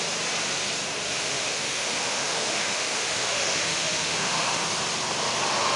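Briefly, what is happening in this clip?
Steady rushing background noise of a large industrial workshop shed, with no clear single source.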